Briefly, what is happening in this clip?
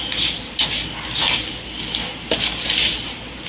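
Metal spoon stirring corn kernels into flour in a ceramic bowl: irregular scrapes and light clinks of the spoon against the bowl.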